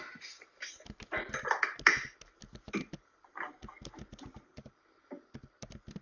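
Cooking oil spritzed from a spray bottle onto a roti on a hot tawa in short hisses, two bursts in the first two seconds, among irregular small clicks and taps.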